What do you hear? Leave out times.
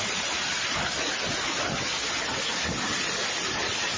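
Sandblasting gun blasting grit at a rusty steel tank with compressed air.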